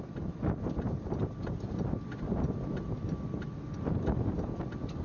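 Strong, gusty wind buffeting the microphone in uneven surges. A faint steady high tone sits underneath from about two seconds in.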